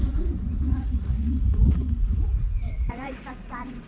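A high-pitched voice making wordless sounds over low wind rumble on the microphone. The rumble cuts off abruptly about three seconds in, and a few quick, high rising-and-falling calls follow.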